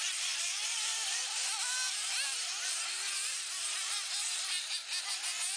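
Several 1/8-scale nitro RC buggy engines racing, whining at high revs and rising and falling in pitch over one another as the cars accelerate and brake around the track, with a choppy stretch about four and a half seconds in.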